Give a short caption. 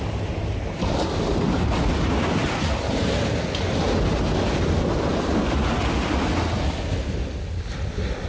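Small waves washing up onto a sandy shore and drawing back, the surf swelling and fading, with wind buffeting the microphone in a couple of low thuds.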